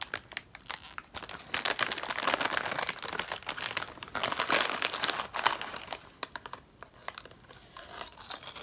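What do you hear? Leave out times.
A crinkly chip bag being pulled open very slowly, trying to make no noise: its plastic crackles and crumples in irregular spurts.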